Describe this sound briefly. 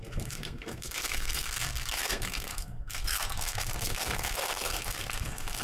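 Foil trading-card pack wrappers crinkling and crackling as packs are handled and torn open.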